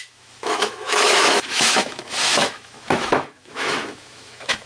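Cardboard packaging being cut open with a utility knife and handled: scraping and rubbing of cardboard for about two seconds, then two sharp knocks in quick succession as the box is set down on a wooden table, and a fainter knock near the end.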